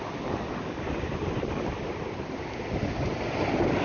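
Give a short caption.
Waves breaking on a sandy beach.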